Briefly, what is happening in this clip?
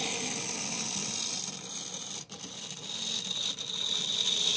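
Motor and gear drive of a brass PFM three-truck Class B Shay model locomotive whirring as it runs along the track, growing louder as it comes closer.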